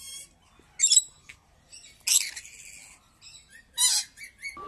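Rainbow lorikeet giving four harsh, shrill screeches, one about every one and a half seconds.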